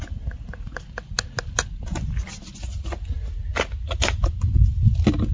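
Footsteps on pavement and close handling of a plastic bottle: scattered clicks and scuffs over a low rumble, growing busier about three and a half seconds in.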